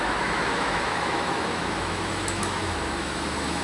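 Steady room noise: an even hiss with a low hum underneath, and two faint clicks about two and a half seconds in.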